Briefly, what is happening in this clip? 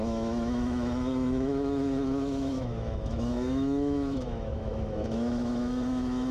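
Beta 300RR's single-cylinder two-stroke engine under way, holding a steady pitch for long stretches and several times dropping and climbing again as the throttle and gears change.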